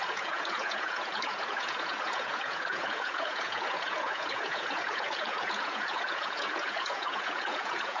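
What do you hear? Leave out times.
Shallow rocky river flowing steadily, a continuous rushing and trickling of water, with a few faint clicks here and there.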